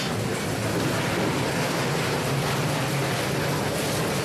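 Steady, unbroken roar with a low hum underneath: engines and traffic running close by on the street.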